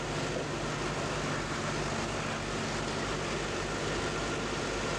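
Diesel engine of a Knox Kershaw rail-mounted track-maintenance machine idling steadily, with a rapid low throb under a constant hiss.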